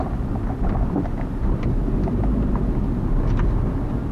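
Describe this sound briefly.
Ford Ranger pickup rolling slowly, heard from inside the cab: a steady low engine and road rumble. Scattered light clicks and knocks come as it rolls onto the covered bridge's wooden plank deck.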